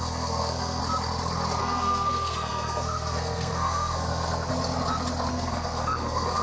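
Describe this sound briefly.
Piggyback truck-mounted forklift's engine running, its speed changing a few times as the forklift manoeuvres.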